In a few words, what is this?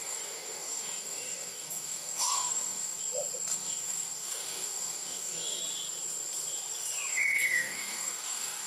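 insect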